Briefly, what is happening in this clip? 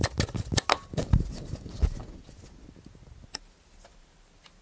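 Scattered small clicks and taps of a screwdriver and metal parts being handled while a corded drill's switch and aluminium handle are reassembled.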